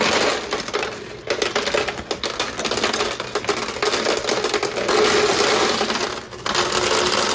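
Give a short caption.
Many small plastic LEGO round pieces clattering out of a zip-lock bag onto a tiled LEGO floor, in several bursts of dense rattling as the bag is shaken, with the plastic bag crinkling.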